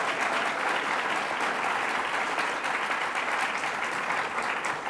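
Audience applauding: a dense, steady clapping from a seated crowd that thins out near the end.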